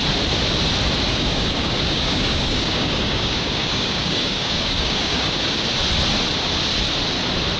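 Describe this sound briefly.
Loud, steady rush of class 4 creek whitewater running at about 500 cfs, unbroken and without distinct splashes.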